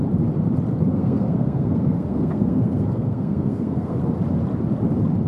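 Wind buffeting the microphone: a steady low rumbling noise with no clear tone.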